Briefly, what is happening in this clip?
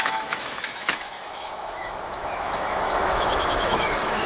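Distant highway traffic at a roadside rest area.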